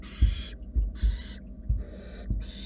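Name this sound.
barn owl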